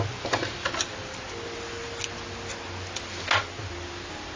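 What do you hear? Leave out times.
A few sharp clicks and taps from a metal crochet hook and scissors being handled while the yarn is fastened off.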